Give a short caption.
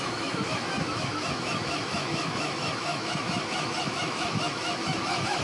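Lexus GX470's 4.7-litre V8 cranking at length in deep cold (−37 °C).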